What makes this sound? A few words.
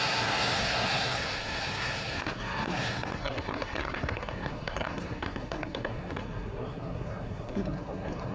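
fireworks rockets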